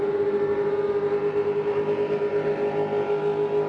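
Racing boats' engines droning steadily across the water at one held pitch, with a slight wavering in loudness.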